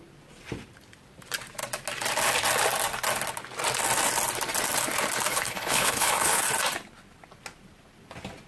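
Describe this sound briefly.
A few light handling clicks.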